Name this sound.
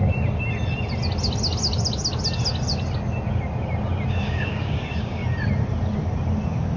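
turkey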